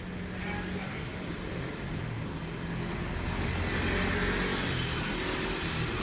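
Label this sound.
motor vehicle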